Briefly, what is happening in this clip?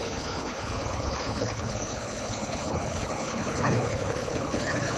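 Diesel semi truck with a heavily loaded flatbed trailer running at low speed through a turn.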